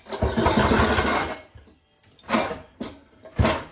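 A basket holding KitchenAid mixer attachments being slid across a kitchen cabinet shelf: a rough scraping rattle for about a second, followed by three short knocks as things are set down.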